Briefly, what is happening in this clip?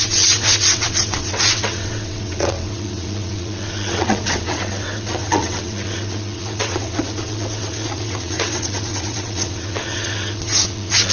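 Wet scouring sponge scrubbing back and forth in short strokes against a turntable's plinth, rubbing off softened sticker residue.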